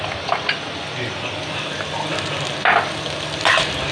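Shredded boiled chicken sizzling in oil in a wok over a high flame, with a wooden spatula stirring it; two sharp scrapes of the spatula on the pan near the end.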